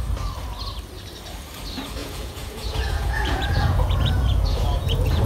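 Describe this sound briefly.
A group of ducklings peeping constantly, in many short, high chirps.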